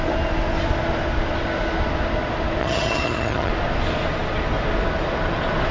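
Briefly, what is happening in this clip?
John Deere tractors' big diesel engines running steadily as they push and pack a pile of chopped ear corn: a low, even rumble.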